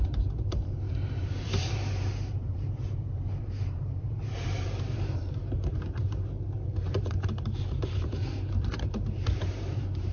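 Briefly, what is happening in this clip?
Typing on a MacBook Air laptop keyboard: a running patter of key clicks, uneven in pace, over a steady low hum.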